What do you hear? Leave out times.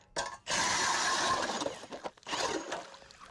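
Ice auger boring through thin, clear lake ice in three bursts of grinding and crunching, with loose ice chips clinking.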